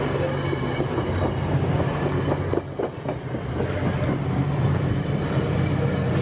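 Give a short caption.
Commuter train of stainless-steel bilevel passenger cars passing close by, its wheels rumbling and clattering on the rails.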